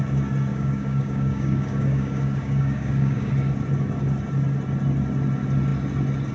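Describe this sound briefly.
Riding rice transplanter's small engine running steadily as it plants seedlings in a flooded paddy, a constant hum with a faint higher whine.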